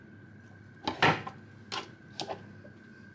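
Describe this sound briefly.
Kitchen clatter: dishes, pots and utensils being handled with many separate knocks, over a faint steady high hum.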